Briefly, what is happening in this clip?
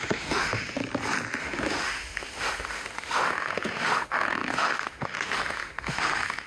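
Footsteps crunching in frozen, frosty snow.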